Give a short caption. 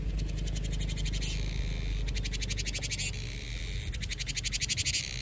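Cicadas singing.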